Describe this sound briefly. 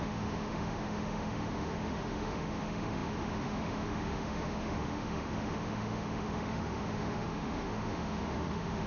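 Aeroprakt A22 L2 ultralight's engine and propeller at full takeoff power, heard from inside the cockpit.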